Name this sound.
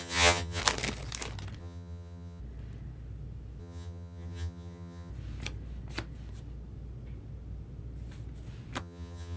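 card pack wrapper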